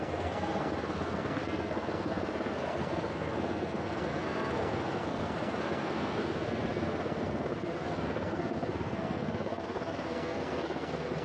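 UH-60JA Black Hawk helicopter flying low and close past, its rotor and turbine engines making a steady, dense noise.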